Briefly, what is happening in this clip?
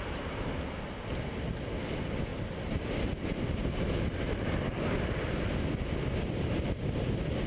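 Wind buffeting the microphone of a GoPro camera on a road bike riding fast downhill: a loud, steady low rumble that hardly changes.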